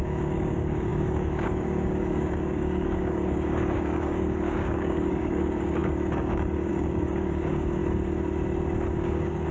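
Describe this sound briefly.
Rusi KRY 200cc dirt bike engine running steadily while riding.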